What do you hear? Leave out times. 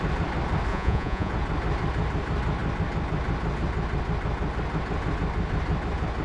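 A small fishing boat's engine idling, a steady low drone throughout.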